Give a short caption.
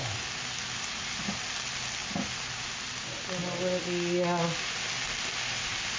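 Vegetables and vegan meat pieces sizzling steadily in a nonstick frying pan while being stir-fried with a wooden spoon. The spoon scrapes, taps and knocks against the pan now and then.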